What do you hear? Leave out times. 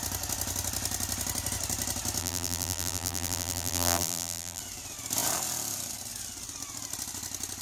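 Suzuki SV1000S's 996 cc V-twin running steadily through Scorpion titanium slip-on exhausts.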